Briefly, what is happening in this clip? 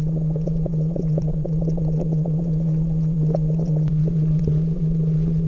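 Underwater ambience over a coral reef: a steady low hum with fainter steady tones above it and an irregular crackle of short clicks throughout.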